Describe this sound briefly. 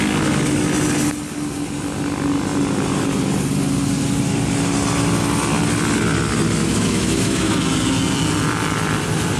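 Racing motorcycle engines revving hard as bikes pass on the circuit, the pitch rising and falling with the throttle and gear changes.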